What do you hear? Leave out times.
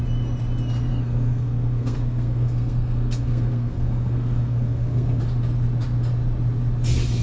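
Steady low hum from an electric express train's onboard equipment as it stands at a platform.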